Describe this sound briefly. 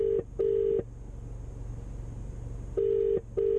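British-style double-ring ringback tone of an outgoing phone call still waiting to be answered.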